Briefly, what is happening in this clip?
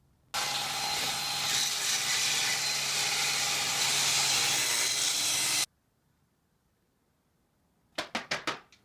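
Wooden boards knock as they are handled.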